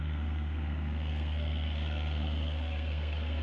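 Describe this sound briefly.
Passenger train coaches rolling past as the train pulls out, wheels clicking over rail joints, over a steady low engine drone.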